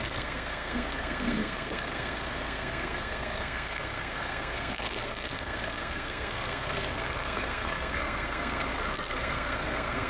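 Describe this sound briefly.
Small electric motor whining steadily as it turns the drum of a homemade toy concrete mixer, with a few scattered clicks.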